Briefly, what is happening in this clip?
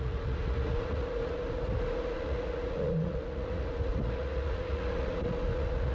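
Off-road vehicle driving over a gravel track, with low rumble and wind buffeting the outside-mounted microphone.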